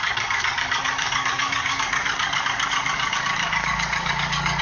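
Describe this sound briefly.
The small engine of a miniature working-model cement concrete mixer running steadily.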